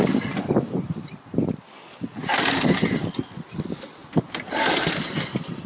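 Pull-start attempts on a homemade ride-on racing mower's engine: three pulls of the starter cord about two seconds apart, without the engine catching and running.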